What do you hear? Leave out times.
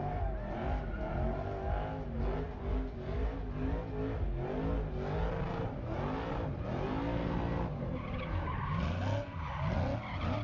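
A car drifting on tarmac, its engine revving up and down again and again over the rough skid and squeal of sliding rear tyres.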